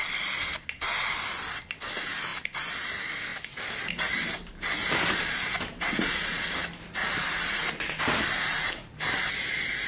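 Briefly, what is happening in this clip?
Aerosol can of matt black spray paint, fitted in a trigger handle, hissing in many short bursts with brief pauses between them.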